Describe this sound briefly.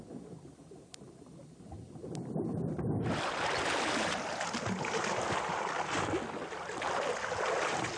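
Water churning around a Greenland kayak as it is rolled.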